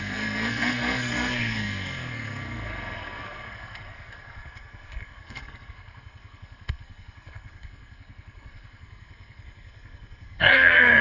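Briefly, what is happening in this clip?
ATV engine idling.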